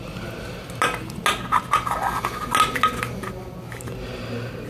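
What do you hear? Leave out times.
Steel can seam micrometer clicking and tapping against the rim of an aluminium beverage can as it is set onto the seam.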